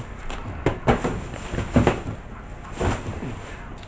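Hands rummaging and moving items about: a run of irregular knocks and rustles, several of them sharp.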